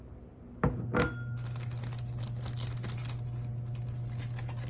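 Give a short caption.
Kitchen sounds: two sharp clicks.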